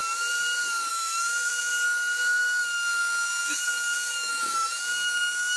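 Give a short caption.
Electric plunge router running at full speed in a planing sled as it surfaces a board.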